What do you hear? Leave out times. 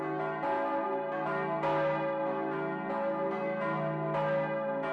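Cast-steel church bells by the Bochumer Verein swinging and ringing together in a full peal, heard loud and close from inside the belfry.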